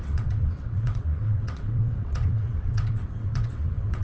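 Shimano XT M8020 hydraulic brake lever being squeezed and released over and over during a bleed, pumping to push air bubbles out through the funnel. It gives quick light clicks, often in pairs, about twice a second, over a steady low hum.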